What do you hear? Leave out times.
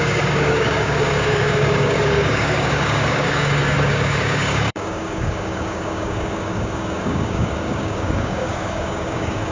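John Deere loader tractor's engine running steadily, heard from the driver's seat.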